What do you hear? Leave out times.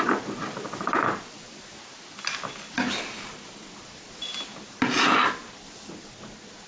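Chef's knife finely chopping pistachios on a wooden cutting board.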